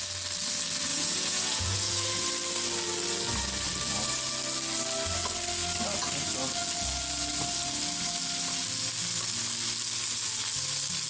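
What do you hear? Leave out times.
Chicken thighs and breasts, dredged in seasoned flour, sizzling steadily as they brown in butter in a frying pan.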